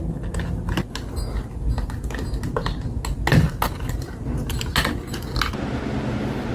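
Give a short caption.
Irregular small clicks and taps of the plastic casing of a Sony WM-FS495 Walkman cassette player as it is handled and taken apart.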